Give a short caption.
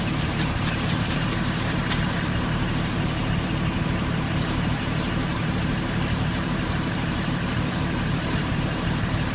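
Concrete mixer truck's diesel engine idling steadily, with scattered light knocks and scrapes of hand tools working wet concrete.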